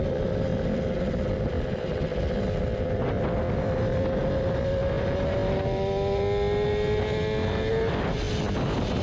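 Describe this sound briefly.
Suzuki Xipo motorcycle's home-built two-cylinder two-stroke engine under way.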